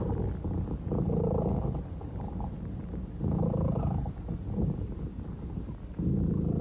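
A cat purring softly, the purr swelling and fading in rhythm with its breathing every couple of seconds.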